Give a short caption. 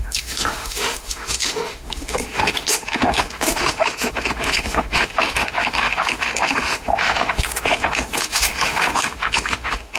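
Close-miked eating.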